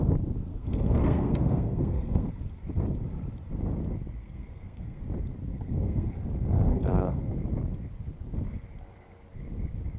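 Wind buffeting the microphone in gusts, with a short voice-like sound about seven seconds in.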